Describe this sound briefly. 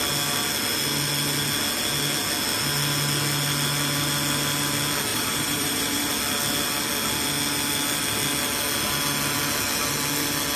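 AOKE DCZ70 CNC flatbed cutter plotter running as it cuts velvet cloth: a steady high-pitched whine.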